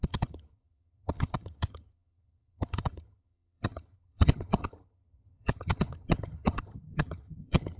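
Revolver shots on a firing line: many sharp cracks in irregular clusters, with brief silent gaps between. There are more shots than one six-shot revolver holds, so more than one gun is firing at once.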